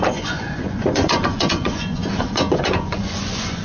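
Short bursts of metal-on-metal clicking and clunking, about five in four seconds, as a 2008 Hyundai Sonata's front suspension parts are wiggled to line up a bolt.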